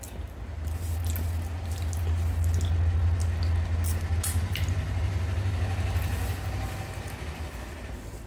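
Close wet chewing of mouthfuls of rice and dal, with small squishing and clicking sounds from fingers mixing food on a steel plate. Under it, a low rumble swells over a few seconds and fades again, and this is the loudest sound.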